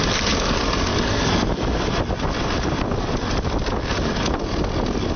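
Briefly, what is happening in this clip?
Enduro dirt bike engine running at low speed as the bike is ridden over rough ground, with frequent knocks and rattles and wind on the microphone.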